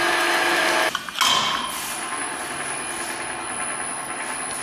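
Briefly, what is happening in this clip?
Bottle-filling machine's inverter-driven electric drive speeding up as the frequency is raised from about 17 to 50 Hz: a rising whine over louder mechanical running.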